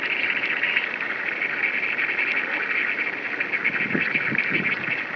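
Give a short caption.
Steady, high-pitched chorus of insects, an unbroken dense buzzing trill.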